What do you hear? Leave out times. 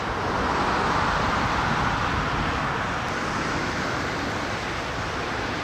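Steady outdoor industrial ambience of a shipyard.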